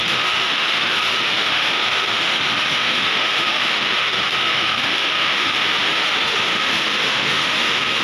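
Heavy rain pouring down onto a flooded paved street, a dense steady hiss with no let-up.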